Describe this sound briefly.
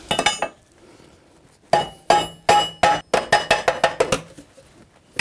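Metal armour breastplate clinking and ringing as it is handled and tapped, in several quick runs of sharp metallic taps.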